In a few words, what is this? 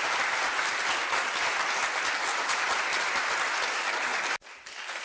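applause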